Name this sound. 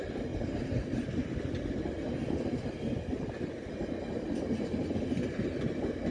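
passenger train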